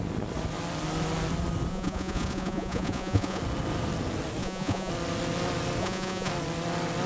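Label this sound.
drone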